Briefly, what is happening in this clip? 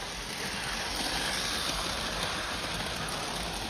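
Vintage Märklin model train running past on metal M-track.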